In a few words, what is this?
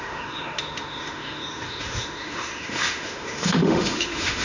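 footsteps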